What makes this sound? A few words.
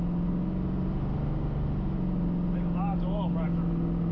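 car engine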